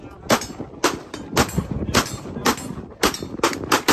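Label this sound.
pistol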